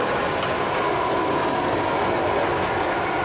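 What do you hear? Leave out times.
Elevator car doors of a 1989 Toshiba traction lift sliding.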